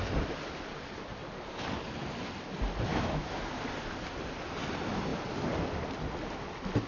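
Wind buffeting an action camera's microphone, a gusting low rumble, over the steady wash of sea waves against rocks, with a few faint knocks.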